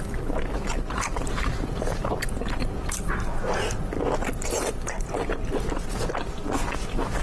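Close-miked eating sounds: biting and chewing braised pork and sausage, with a dense, irregular run of wet smacks and sharp clicking crunches.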